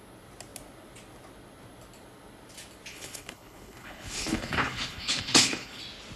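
A few faint clicks, then rustling, scraping and a knock, loudest about five and a half seconds in: handling noise from a phone being moved about while it records.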